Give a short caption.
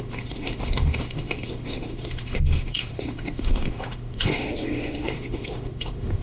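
A man chewing a mouthful of burrito bowl (brisket, chicken, rice and lettuce) close to the microphone, with scattered wet mouth clicks and smacks.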